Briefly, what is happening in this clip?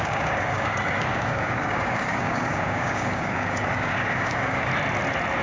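Steady distant engine noise, an even rumble that swells and fades slowly.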